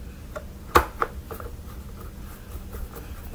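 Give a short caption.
Irregular clicks, taps and knocks of the plastic housing of a Bissell Powerforce Bagless vacuum being handled and unscrewed with a screwdriver.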